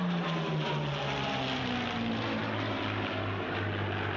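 Piston engines of two WWII propeller fighters flying low overhead. The engine note drops in pitch over the first couple of seconds as they pass, then holds steady as they fly on.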